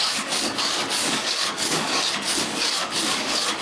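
A metal body file drawn back and forth across a steel car door panel, rasping at about three strokes a second.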